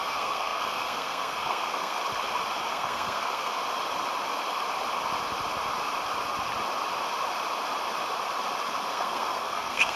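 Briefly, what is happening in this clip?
Mountain stream running over rocks and small cascades: a steady rush of water.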